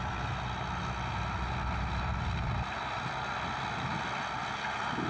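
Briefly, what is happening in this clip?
Kubota M6040SU diesel tractor engine running steadily under load while pulling a cultivator through dry soil, with an uneven low rumble that swells and fades.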